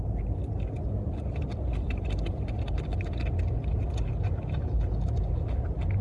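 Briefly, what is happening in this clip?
A beaver chewing leafy twigs: a run of rapid, small crunching clicks, over a steady low rumble.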